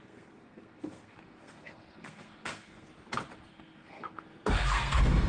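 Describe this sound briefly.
After a few light knocks.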